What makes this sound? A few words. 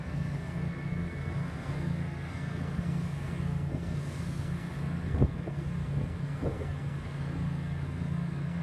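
ferry engine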